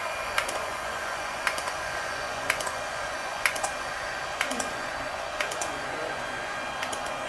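Braun IPL hair-removal handset's internal cooling fan running steadily, with a sharp click about once a second, sometimes two close together, as it fires its light pulses one at a time.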